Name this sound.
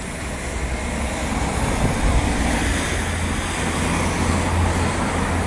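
wind noise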